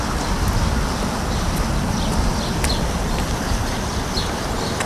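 Open-air ambience: a steady low wind rumble on the microphone, with scattered short, high-pitched chirps of small birds throughout.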